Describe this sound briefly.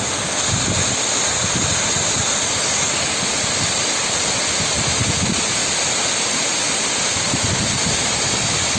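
Small waterfall cascading over mossy rock, a steady rushing splash of falling water.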